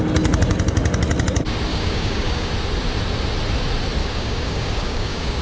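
Two-wheel walking tractor's single-cylinder diesel engine chugging with a fast, even putter, cut off abruptly about one and a half seconds in. The steady rushing roar of a large waterfall follows.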